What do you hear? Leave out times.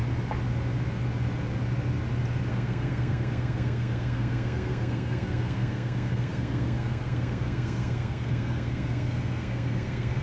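A steady low hum with a light hiss, unchanging throughout: background room or recording noise, with no distinct action sound standing out.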